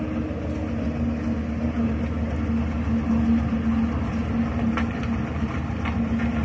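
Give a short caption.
Train running slowly over the track, with a steady low drone and wheels clicking over rail joints.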